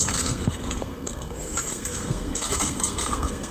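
Light, irregular clicks and rattles of small plastic Lego pieces being handled, played back through a tablet speaker.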